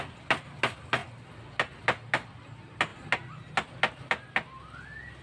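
Hammer striking a wood chisel into the timber of a boat frame: about fourteen sharp taps in quick runs of two to five. A short rising whistle follows near the end.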